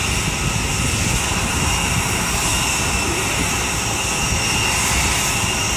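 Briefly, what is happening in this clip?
Jet turbine noise from the parked Boeing VC-25 (Air Force One), a steady rushing noise with a high whine that holds unchanged throughout.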